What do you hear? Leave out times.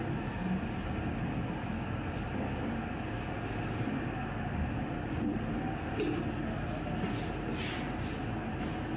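Steady low rumbling background noise, with faint rustles and soft scratches of fingers parting hair to pick out nits.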